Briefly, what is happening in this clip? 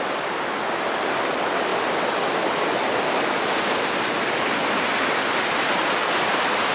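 Steady rushing of a river's waterfall and rapids.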